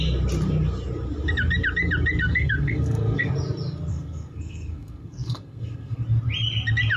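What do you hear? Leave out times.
Caged cingcoang babbler singing.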